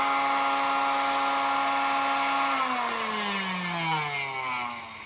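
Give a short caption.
Homemade PVC-pipe hand sander's 775 DC motor switched on, spinning up quickly to a steady whine.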